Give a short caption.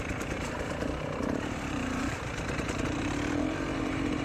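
Motorcycle engine running under load as it is ridden, its pitch rising and falling again and again with the throttle, over steady riding noise.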